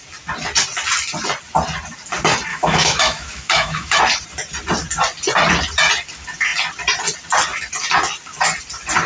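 Metal ladle scraping and knocking against a frying pan as small fish are turned over in hot oil: a rapid, irregular run of clatters and scrapes.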